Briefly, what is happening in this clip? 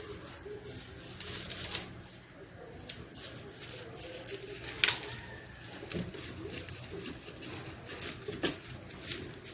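Light handling sounds from a juicer's plastic parts and produce: a few sharp clicks and knocks.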